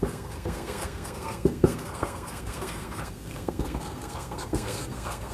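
Marker pen writing on a whiteboard: faint scratchy strokes broken by a few light taps as the letters are formed.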